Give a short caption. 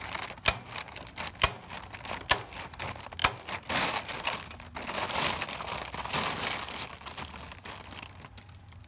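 Empty feed bag crinkling and rustling as it is handled and pressed against the wire, with many sharp snaps of a manual staple gun driving T50 staples to fasten it, coming one at a time at uneven intervals.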